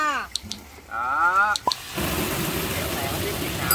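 Water from a garden hose gushing in a steady rush onto an inflatable pool float as it is being filled, starting about halfway through after two short bursts of voice.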